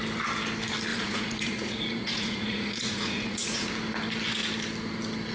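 Close-up wet chewing with lip smacks: irregular soft clicks and squishes of food being eaten, over a steady low hum.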